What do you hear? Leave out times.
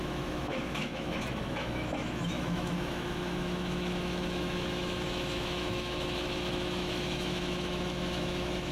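Engine of a DESEC TL 70 track-laying machine running steadily, with scattered metallic knocks. The sound breaks off and changes abruptly several times.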